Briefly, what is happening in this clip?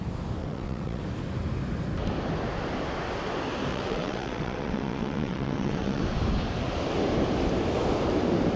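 Ocean surf breaking on a beach.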